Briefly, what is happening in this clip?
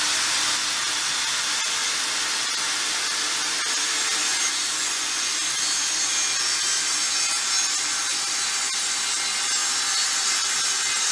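Festool AT 65 plunge-cut track saw running at full speed and ripping through a wooden board as it is pushed along its guide rail: one long, steady cut.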